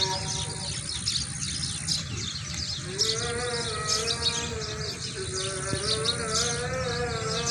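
A buzzing insect flying close by, its pitch wavering up and down, over a background of dense high chirping and a steady high whine.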